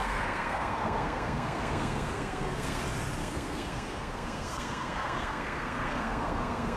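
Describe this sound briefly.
Steady city traffic noise, with a few short hissy swells as vehicles go by.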